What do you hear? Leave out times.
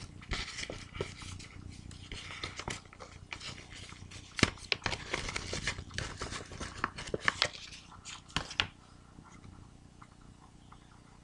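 White mailing envelope being handled and opened by hand: spells of crinkling and rustling packaging.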